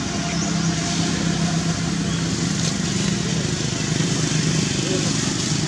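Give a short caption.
A steady low engine-like drone, as from a vehicle idling or running nearby, with faint indistinct voices behind it.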